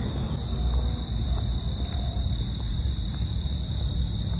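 Steady chorus of insects chirring in a even, pulsing rhythm, with a low rumble underneath.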